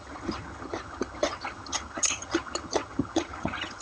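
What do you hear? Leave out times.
Close-miked eating sounds of a person biting and chewing curry-coated asparagus spears: sharp, irregular crunches and wet chewing clicks.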